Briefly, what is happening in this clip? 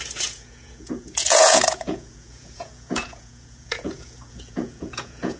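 Milled charcoal being shaken through a small wire-mesh strainer onto paper: scratchy, crunching bursts.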